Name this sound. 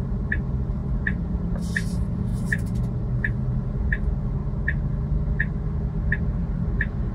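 turn signal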